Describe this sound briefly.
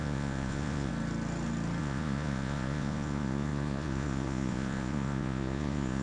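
Commercial walk-behind lawn mower's engine running at a steady, even speed while cutting grass.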